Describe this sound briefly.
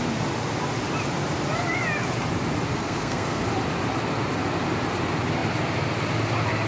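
Heavy rain falling steadily onto a concrete yard, a dense even hiss.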